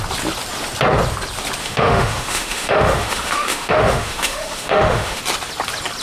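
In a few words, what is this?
knocking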